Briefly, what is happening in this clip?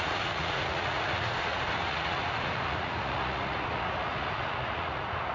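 Boeing 777-300ER with its GE90 turbofans landing.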